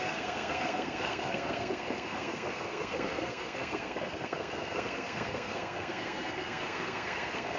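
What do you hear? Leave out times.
Golf cart running along a paved road, with steady motor, road and wind noise.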